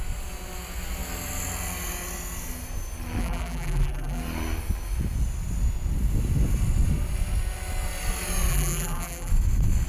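Electric 450-size RC helicopter in flight: the whine of its motor and the buzz of its rotor blades, rising and falling in pitch as it manoeuvres. A low wind rumble on the microphone gets much louder near the end.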